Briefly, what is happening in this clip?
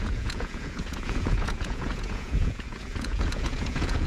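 Mountain bike riding on a dry dirt singletrack: knobby tyres rolling over dirt and the bike rattling over small bumps, with wind rushing over the camera microphone.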